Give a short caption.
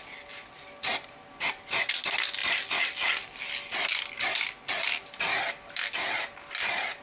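Aerosol spray can of filler primer hissing, released in many short bursts with a longer stretch of near-continuous spraying early on, as a first coat goes onto a plastic model hull.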